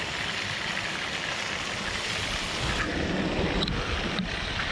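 Fish fillets frying in hot oil, a steady sizzle, with two sharp ticks about four seconds in.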